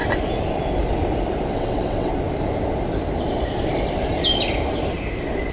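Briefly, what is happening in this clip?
Birds singing.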